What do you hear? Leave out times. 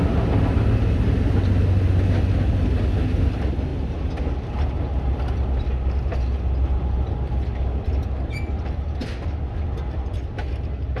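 TU2 narrow-gauge diesel locomotive pulling away with a passenger train, its engine running under load and growing loudest as it passes close by. After it passes, the engine sound eases off and the coaches roll by with their wheels clicking over the rails.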